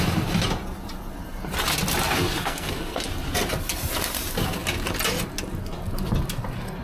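Kitchen handling sounds: scattered clicks, clinks and rustling, such as a baking pan and foil being moved about, over a low steady hum.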